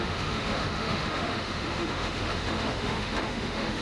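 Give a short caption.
Diesel engine of a backhoe loader running steadily, with people's voices under it.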